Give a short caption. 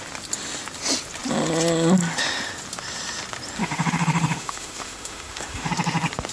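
Sheep bleating.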